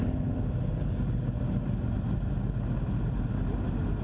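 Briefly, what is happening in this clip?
Race motorcycle engines idling on the grid, picked up close by an onboard camera, with engines blipped now and then in short rises and falls of pitch.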